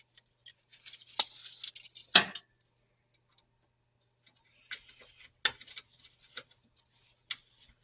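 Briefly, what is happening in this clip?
Hand tools clinking and scraping against the parking brake cable, spring and brake hardware under a 1975 Corvette: scattered metallic clicks and clinks in small clusters.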